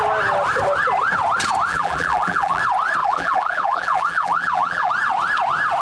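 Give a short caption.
Police car siren on a fast yelp.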